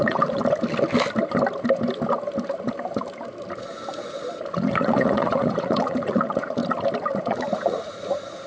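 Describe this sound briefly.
Scuba divers breathing through regulators underwater.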